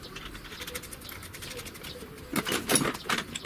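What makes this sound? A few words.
wheel fitting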